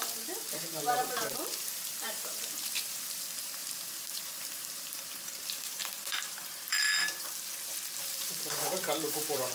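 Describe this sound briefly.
Onions, green chillies, curry leaves and dried red chillies sizzling in hot oil in a metal kadai while being stirred and tossed.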